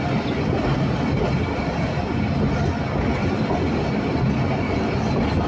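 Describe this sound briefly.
Pakistan Railways passenger coaches rolling at low speed while pulling out of a station: a steady rumble of steel wheels on the rails with scattered clicks and knocks.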